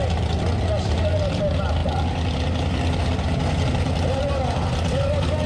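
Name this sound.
race car engine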